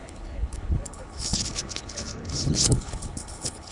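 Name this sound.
whistling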